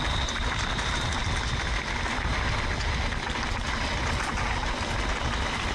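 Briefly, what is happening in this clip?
Bicycle ride on a rough trail.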